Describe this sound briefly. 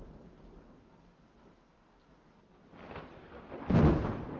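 Thunderstorm.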